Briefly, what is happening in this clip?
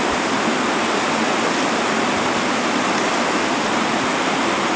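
River water rushing steadily over a rocky bed.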